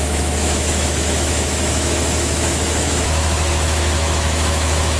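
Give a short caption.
Large band sawmill's machinery running with a steady, loud low drone.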